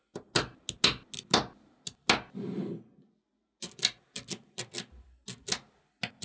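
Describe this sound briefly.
Small magnetic balls clicking sharply as they snap together, many quick irregular clicks, sometimes in rapid clusters. Between them come a few stretches of balls rubbing and rolling against each other as sheets of them are handled.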